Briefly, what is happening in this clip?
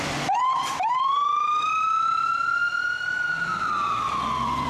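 A fire engine's engine runs steadily under street and rain noise, with its pitch rising shortly before the siren starts.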